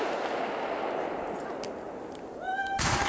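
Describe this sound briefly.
Aerial firework shells bursting.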